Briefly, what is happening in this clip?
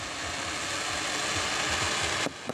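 Aerial firework shells bursting.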